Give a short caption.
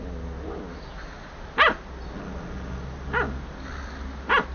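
A dog giving a series of short, sharp barks, some in quick pairs.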